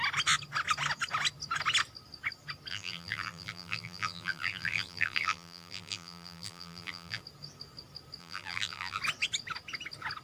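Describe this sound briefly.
Bulbuls (the bird Thai keepers call nok dok taeng) calling back and forth at a decoy trap.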